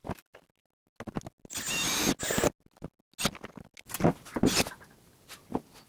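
Small clicks, knocks and rustles of hands working with wiring and hand tools on a plastic sled. There is a hissy, whirring burst of about a second around two seconds in, and a sharp snap just past four seconds is the loudest sound.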